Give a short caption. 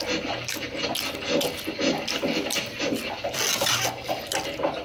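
A person eating oxtail close to the microphone.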